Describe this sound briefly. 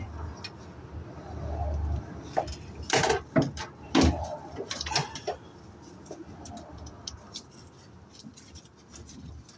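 Irregular clicks, taps and rustles of electrical cable and hand tools being handled at the panel. The loudest come in two spells.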